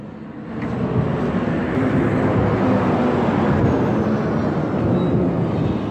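Road traffic passing close by: a steady rush of vehicle noise that swells about half a second in and eases near the end.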